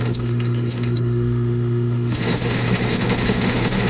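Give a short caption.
Industrial sewing machine stitching at high speed, a dense rapid clatter over a steady hum.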